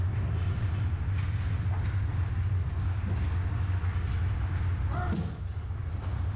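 Ice hockey warm-up in a rink: a steady low rumble under scattered clacks of pucks and sticks.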